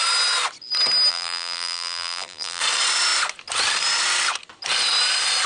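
Cordless impact wrench hammering a truck's lug nuts loose: five runs of about a second each with short pauses between, its motor whine rising and falling in each run.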